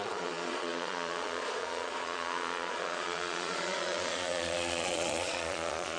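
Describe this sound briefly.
Speedway motorcycle engines racing round the track, their pitch rising and falling again and again as the throttles open and close.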